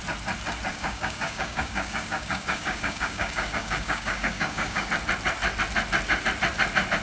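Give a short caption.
Bavarian S 3/6 four-cylinder compound steam locomotive working a train, its exhaust beats in a quick, even rhythm growing steadily louder as it approaches.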